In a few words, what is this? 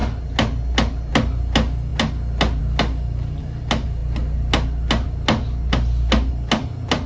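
kicks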